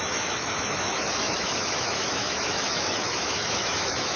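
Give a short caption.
Heavy rain falling, a steady, even hiss that holds at the same level throughout.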